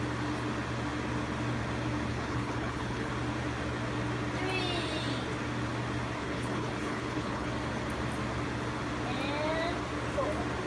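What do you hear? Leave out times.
Lasko wind machine fan running steadily: an even rush of air over a constant low motor hum.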